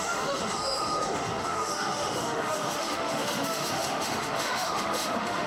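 Komatsu PC220 hydraulic excavator travelling on its steel crawler tracks over gravel: diesel engine and track chains running loud and steady, with a steady high-pitched squeal.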